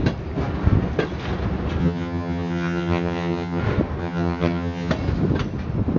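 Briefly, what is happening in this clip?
Freight train's covered hopper cars rolling past, steel wheels on rail, with a continuous rumble and many irregular knocks and clicks.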